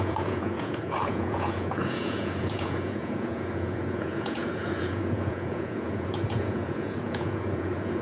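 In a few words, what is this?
clicks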